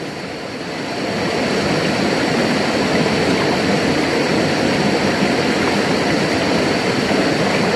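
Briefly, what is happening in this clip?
Steady rushing of a stream's flowing water.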